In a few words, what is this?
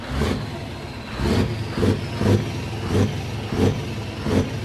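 truck engine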